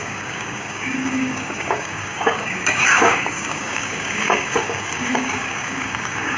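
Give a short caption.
Boiled basmati rice and vegetables frying in a hot wok, with a steady sizzle as a metal spatula stirs and turns the rice.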